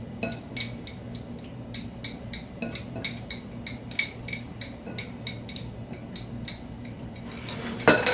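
Small whisk clinking against a white bowl as a thick sauce is stirred: irregular light ticks, a few a second, with a louder clatter about seven and a half seconds in.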